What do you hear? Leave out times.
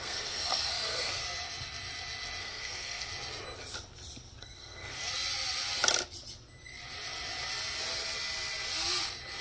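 Traxxas TRX-4M 1/18-scale RC crawler's small electric motor and gearbox whirring faintly in several stretches as it drives, stopping and starting, with two or three sharp knocks along the way.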